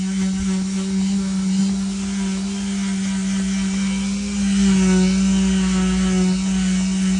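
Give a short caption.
Festool orbital sander running steadily, its pad pressed against painted wooden fascia board.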